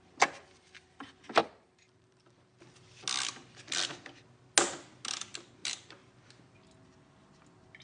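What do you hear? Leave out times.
Hand tools working on a motorcycle's front brake: scattered metal clicks, clinks and ratcheting in short runs.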